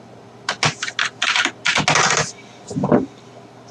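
Typing on a computer keyboard wrapped in a clear plastic cover: a quick run of keystrokes, then a brief low sound near the end.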